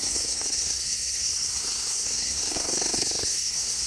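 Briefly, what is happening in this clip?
Insects droning steadily at a high pitch, with a few sharp clicks and soft rustles from close handling.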